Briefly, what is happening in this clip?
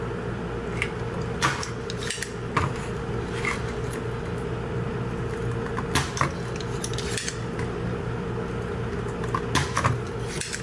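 Spring-loaded desoldering pump being cocked and fired to suck solder off stepper motor pins on a circuit board.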